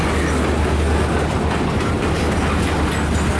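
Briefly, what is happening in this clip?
Freight train of coal gondola cars rolling past at close range: a loud, steady rumble of steel wheels on the rails, with clickety-clack over the rail joints.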